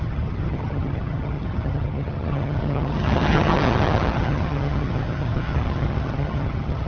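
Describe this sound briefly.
Wind buffeting the microphone over the wash of choppy river-mouth water.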